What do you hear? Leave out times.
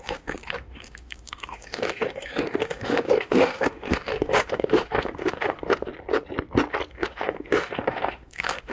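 Close-miked eating sounds from a mouthful of pan-fried dumpling in spicy sauce.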